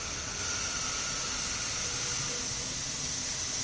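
Steady engine-bay noise: a low hum under an even hiss, without change or distinct events, consistent with a Mercedes E220 engine idling.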